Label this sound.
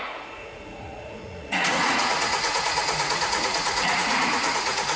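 engine starter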